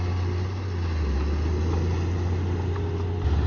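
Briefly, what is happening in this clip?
Bulldozer's heavy diesel engine running steadily, its low note dropping and picking up again several times as the machine works.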